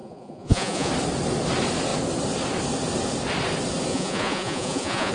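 Hot-air balloon's propane burner firing: a sharp click about half a second in as the valve opens, then a loud, steady rushing hiss of the burner flame.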